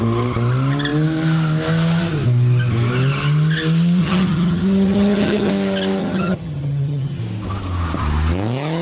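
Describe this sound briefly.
Rally cars drifting one after another around barrels.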